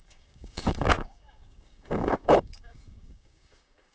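Two loud gusts of wind buffeting an action camera's microphone as the jumper hangs and swings on the rope, about a second in and again just past two seconds, with low rumble between.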